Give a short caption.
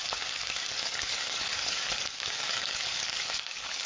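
Food sizzling and crackling in hot oil.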